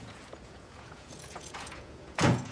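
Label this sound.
door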